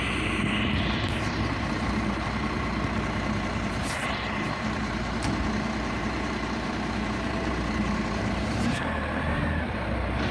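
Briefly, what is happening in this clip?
Garbage truck's diesel engine running steadily.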